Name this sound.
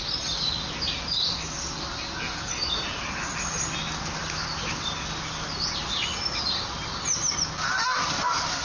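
goose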